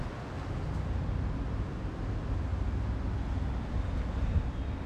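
Steady low rumbling background noise, with no distinct sound standing out.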